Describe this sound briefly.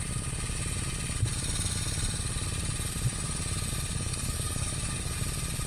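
ATV engines running steadily at low speed with no revving, with a faint steady whine over the rumble.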